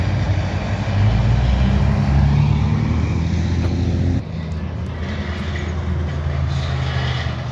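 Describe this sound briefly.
A diesel semi truck pulling a lowboy trailer for an oversized load drives past close by, its engine working and its tyres loud on the road.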